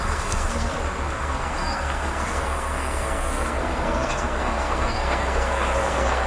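Woodland ambience: short high chirps and brief rapid trills come and go several times over a steady low rumble.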